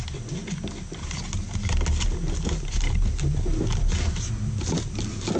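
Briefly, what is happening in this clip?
Small clicks and scrapes as a duplex outlet and its wires are pushed into a plastic electrical box extender by hand.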